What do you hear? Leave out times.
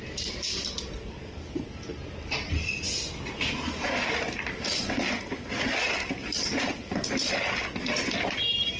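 Hands pressing and crumbling lumpy soil around a small plant in a flower pot.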